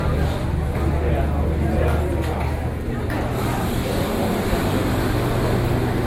Shífēn St, New Taipei City - soundwalk